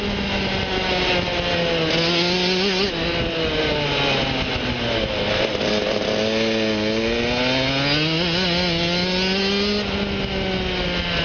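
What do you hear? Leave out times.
Rotax DD2 shifter kart's 125cc two-stroke engine heard onboard, revving up and down through a lap: the pitch climbs on the straights and falls away into the corners, with a few sudden steps in pitch, over a steady hiss of wind and road noise.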